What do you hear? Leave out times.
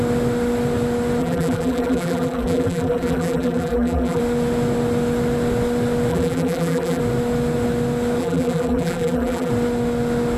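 Electric motor and propeller of a Falcon Evo FPV flying wing at steady cruise throttle, heard through the onboard camera's microphone as one held, droning whine over wind rush.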